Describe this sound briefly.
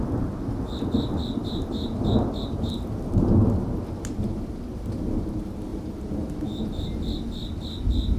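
Rolling thunder over steady rain.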